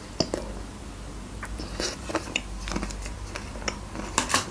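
Close-up chewing and biting of a chocolate- and nut-coated Magnum ice cream bar: soft mouth sounds with scattered short crunches and clicks, the loudest pair near the end.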